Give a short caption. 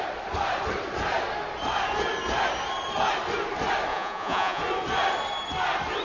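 Large arena crowd cheering and shouting throughout, a steady dense din. Long, high-pitched tones ring out over it several times.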